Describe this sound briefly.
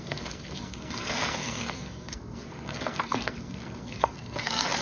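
Porous bath sponges squeezed and wrung by hand in a basin of plain rinse water, water trickling and splashing out of them.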